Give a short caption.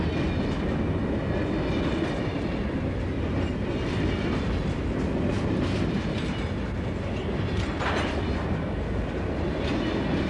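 Freight cars of a long train rolling past close by: a steady rumble of steel wheels on rail with repeated clickety-clack over the joints, and faint high wheel squeal at times as the cars take the curve.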